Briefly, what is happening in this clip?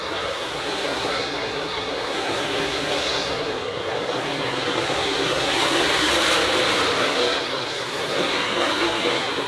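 A field of dirt late model race cars running their V8 engines at racing speed. The engine notes rise and fall over and over as the cars lift off and get back on the throttle lap after lap.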